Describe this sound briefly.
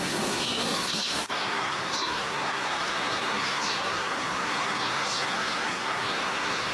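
House sparrows chirping.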